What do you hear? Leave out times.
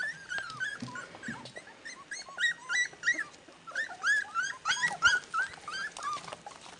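A litter of four-week-old Border Collie puppies whining and yelping, many short high calls overlapping, with scattered clicks.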